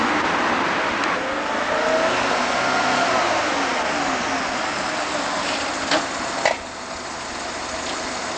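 Road traffic going by: a steady rush of car noise, with engine tones rising and falling in pitch as vehicles pass. Two short sharp knocks sound a little past halfway.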